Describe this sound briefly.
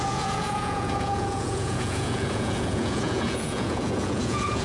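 Loaded freight cars rolling past close by: a steady rumble of steel wheels on rail with repeated clicks as the wheels cross rail joints.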